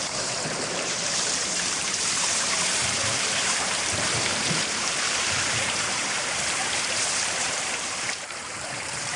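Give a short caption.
Steady rush of running water.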